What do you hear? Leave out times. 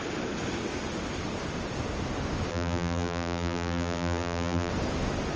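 Water rushing and churning as it pours through the gates of a river fish weir, a steady loud rush.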